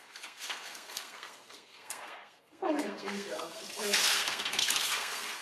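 Painting tools and jars being handled at a studio worktable: light clicks and clatter, then a brief murmur of a voice about halfway through, then a loud rustle for about a second and a half near the end.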